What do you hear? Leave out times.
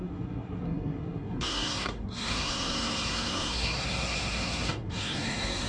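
Cordless drill running in four or five short bursts, its motor whine rising in pitch as each burst spins up. A steady low hum fills the rest of the time, with a single knock later on.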